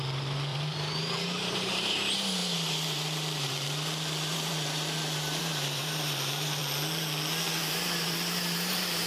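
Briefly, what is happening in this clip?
Pulling tractor's engine at full throttle through a pull.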